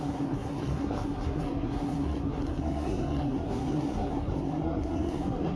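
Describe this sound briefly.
Diesel passenger train running steadily along the track, heard from inside the carriage: an even rumble of wheels on rail with a steady hum running through it.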